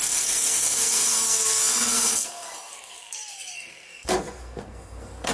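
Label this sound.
angle grinder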